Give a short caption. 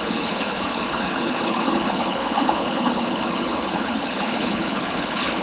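Steady rumble of road traffic.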